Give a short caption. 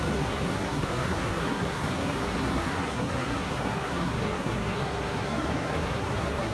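Ocean surf breaking and washing up the beach as a steady rushing noise.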